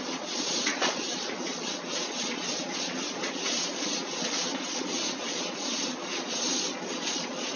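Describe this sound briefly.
Eraser wiping marker writing off a whiteboard: a faint, continuous run of short back-and-forth rubbing strokes.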